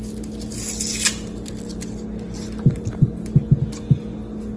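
A cardboard fireworks mortar tube being handled on a table: about six soft, low thumps close together about three seconds in, over a steady hum.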